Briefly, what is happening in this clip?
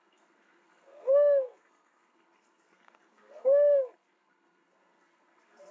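Cuckoo-dove calling.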